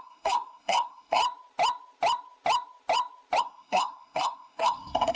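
White-breasted waterhen (dahuk) calling: a loud, even series of short, sharp notes, about two a second. Near the end it breaks into a faster, stuttering chatter.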